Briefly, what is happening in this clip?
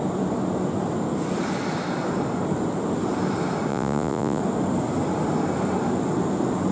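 Kintetsu 6020-series electric commuter train pulling slowly into a terminal platform: steady rolling and running noise.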